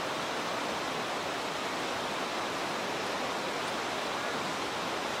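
Steady rushing of running water from the artificial water feature in a raptor flight enclosure.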